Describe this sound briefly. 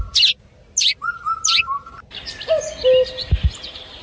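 Birds chirping: short bird-like calls.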